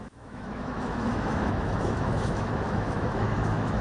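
Steady outdoor background noise with a low rumble, like distant traffic, rising in about half a second in.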